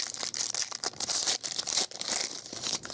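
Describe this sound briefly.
Foil trading-card pack wrapper being torn open and crinkled by hand.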